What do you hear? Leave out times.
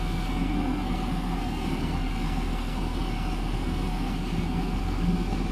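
Diesel engine of an IMT A 215 crawler piling rig running steadily, an even engine hum with no change in speed.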